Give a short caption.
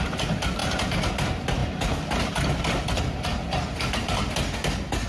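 Class 52 'Western' diesel-hydraulic locomotive D1015 working hard under power with its twin Maybach diesel engines, a loud low drone.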